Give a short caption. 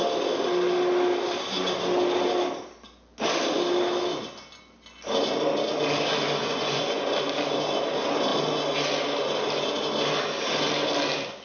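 Immersion blender running in a stainless steel bowl, puréeing chopped vegetables, its motor pitch shifting as it is worked up and down through the mix.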